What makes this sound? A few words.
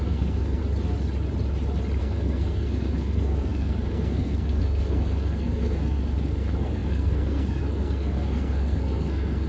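dishwasher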